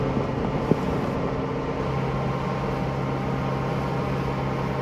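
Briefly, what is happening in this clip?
Steady low engine hum of construction machinery under general building-site noise.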